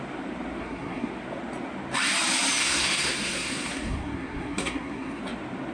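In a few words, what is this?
cordless drill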